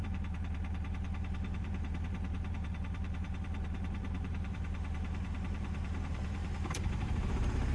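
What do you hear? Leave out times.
Car engine running steadily, heard from inside the cabin while driving.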